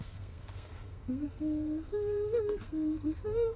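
A woman softly humming a short tune of a few held notes, starting about a second in.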